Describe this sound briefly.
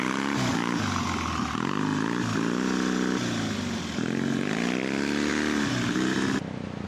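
Triumph four-stroke parallel-twin trials motorcycle engine.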